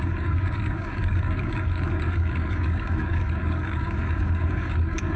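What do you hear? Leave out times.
Steady low rumble of wind and road vibration picked up by a seat-post-mounted camera on a moving bicycle, with frequent small clicks and rattles as the wheels run over bumps in the road surface.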